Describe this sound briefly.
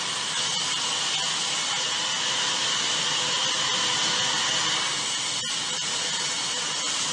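Sawmill band saw running and ripping a bark-covered log slab lengthwise, a steady dense noise with a constant high-pitched whine over it.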